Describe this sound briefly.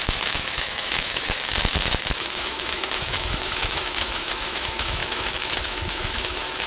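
Stick (MMA) welding arc with the electrode burning: a steady crackling sizzle that goes on through the whole stretch.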